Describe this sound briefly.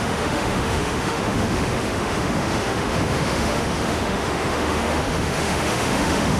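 Steady wind rushing over the microphone of a camera mounted on the outside of a Porsche 944 as it drives along, with road noise beneath and no distinct engine note.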